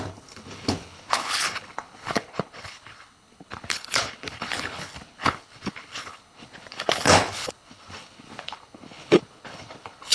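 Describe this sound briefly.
Scattered clicks and knocks of a chainsaw's bar and parts being handled on a workbench.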